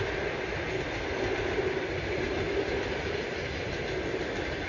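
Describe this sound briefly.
Passenger train running past close by.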